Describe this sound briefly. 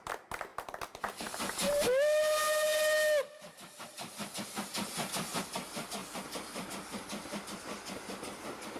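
A group claps by hand.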